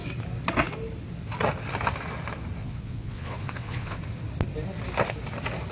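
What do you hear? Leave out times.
Carded action figures in plastic blister packs being handled and flipped on a pegboard hook: faint scattered plastic-and-card rustles and ticks.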